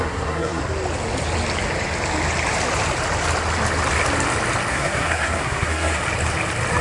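Shallow river riffling over stones, a steady rushing that grows louder about two seconds in, over a constant low rumble.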